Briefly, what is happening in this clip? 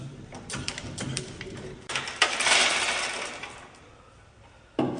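Hand tools and metal parts clinking and knocking against the steel of a backhoe swing cylinder during reassembly.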